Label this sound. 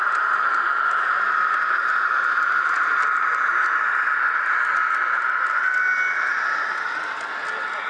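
model train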